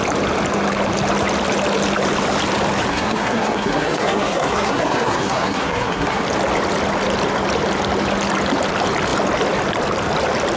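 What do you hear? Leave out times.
Swift river current flowing past close by, a steady rush of water.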